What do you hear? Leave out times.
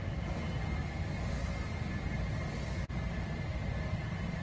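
Washington Metro train standing at an underground station platform.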